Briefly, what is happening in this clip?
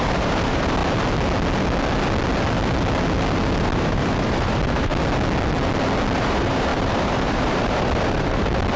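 Motorcycle at track speed recorded by an onboard camera: loud, unvarying wind rush on the microphone covers everything, with the engine's note faintly underneath.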